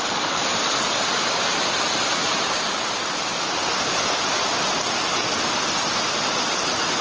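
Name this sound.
water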